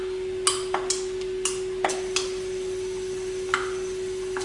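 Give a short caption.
Metal tablespoon clinking against a stainless steel pan and small glasses as sauce ingredients are spooned in.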